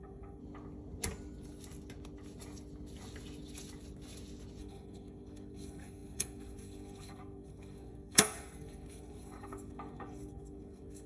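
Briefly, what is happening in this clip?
Scattered sharp metal clicks and clinks of a Tanfoglio Stock II pistol's slide, recoil spring and guide rod being handled and reassembled by hand, over a steady low hum.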